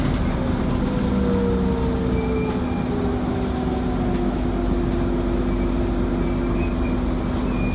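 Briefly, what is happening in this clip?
Cabin noise of an RTS diesel transit bus: a steady drivetrain hum.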